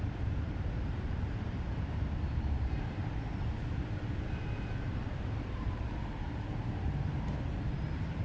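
Busy city street traffic ambience: a steady, dense rumble of engines and tyres from passing vehicles. A low steady hum joins about seven seconds in.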